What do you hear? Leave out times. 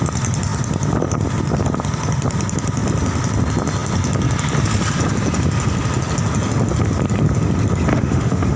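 Steady engine and road noise of a motorbike, heard while riding along an open road.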